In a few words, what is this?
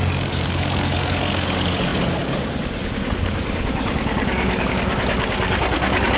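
tractor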